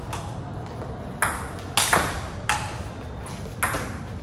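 Table tennis rally: the ball clicking sharply off the paddles and the table, about seven hits at an uneven rally pace, each trailing off briefly.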